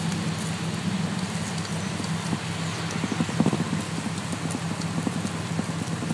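Groundhog chomping on grass: faint, quick, rhythmic chewing crunches, a little louder about three and a half seconds in.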